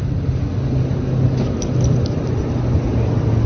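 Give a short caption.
Pickup truck engine running with a steady low hum as the truck pulls away.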